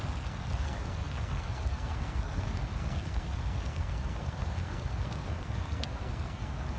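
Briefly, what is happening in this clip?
Storm overwash: seawater rushing in a shallow, fast, churning flow across a barrier-island beach toward the bay, a steady rushing noise.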